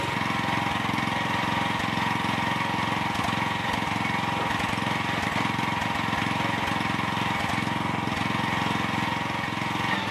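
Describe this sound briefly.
Mitsubishi Minicab kei truck's small engine running steadily.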